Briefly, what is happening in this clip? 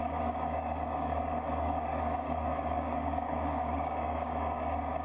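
Steady drone of the Bombardier Dash 8-Q200's twin Pratt & Whitney Canada PW123 turboprops and propellers in cruise descent, heard inside the flight deck. The propeller hum is low and unchanging, with a constant whine above it.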